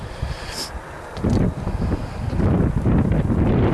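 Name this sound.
wind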